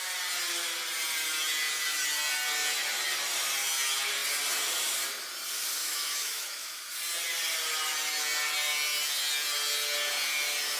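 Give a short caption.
Handheld power grinder working stainless steel sheet: a steady abrasive hiss with a motor whine that wavers in pitch as the load changes.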